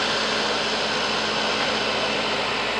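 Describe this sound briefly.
Diesel engine of a backhoe loader running steadily, a loud, even noise with no change in pace.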